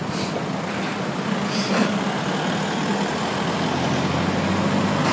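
Street traffic noise with a vehicle engine running nearby, its low hum growing louder about four seconds in.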